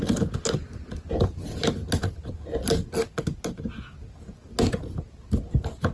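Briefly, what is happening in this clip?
Irregular small clicks, taps and scrapes of hands working inside an opened cordless drill, a thin pick prodding at the plastic housing and the motor's brush holder, with a few louder knocks.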